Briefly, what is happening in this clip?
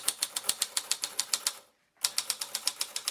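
Manual portable typewriter (a Monpti) being typed on in quick bursts of sharp key and typebar strikes, with pauses between words and lines.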